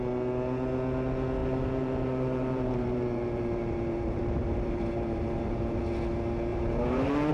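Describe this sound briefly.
Aprilia SR 125 two-stroke scooter engine with a 172 cc Malossi kit, heard while riding.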